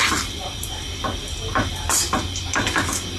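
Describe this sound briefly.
Metal spoon stirring sliced strawberries and syrup in a small stainless-steel saucepan, with light, irregular scrapes and clinks against the pan.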